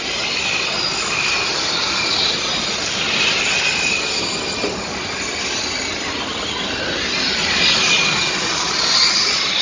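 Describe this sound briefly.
Radio-controlled model racing trucks and cars running laps on an asphalt track, their motors and drivetrains whining high, the pitch rising and falling as they speed up and slow down.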